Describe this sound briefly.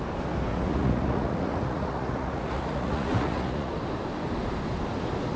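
Choppy surf washing and lapping around a wading angler, mixed with wind buffeting the microphone; the rush swells louder a couple of times.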